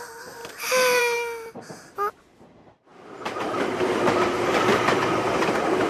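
A train passing close by: its rumble builds from about three seconds in and runs on steadily with a faint hum. Before it, about a second in, there is a brief held tone.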